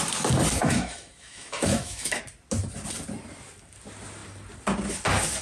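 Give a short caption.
Unboxing handling noise: a foam-cornered steel battery safe sliding and being lifted out of a cardboard shipping box.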